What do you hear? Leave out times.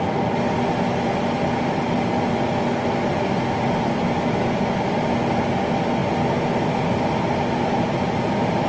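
John Deere Class 9 combines running under load while harvesting wheat.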